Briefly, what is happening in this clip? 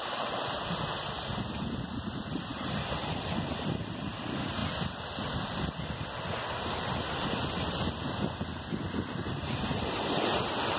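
Small waves washing onto a sandy shore in a steady, swelling and easing wash, with wind buffeting the microphone.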